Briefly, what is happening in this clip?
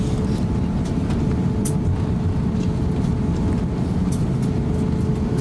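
Cabin noise inside an Airbus A350-900 taxiing on the ground: a steady low rumble with a steady mid-pitched hum over it, and faint scattered ticks.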